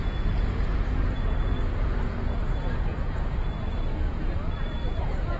Minquan E. Rd., Songshan Dist. - At the intersection
At the intersection, Traffic Sound, The crowd waiting to cross the road, Binaural recordings, Zoom H4n + Soundman OKM II
Taipei City, Taiwan, 20 January 2014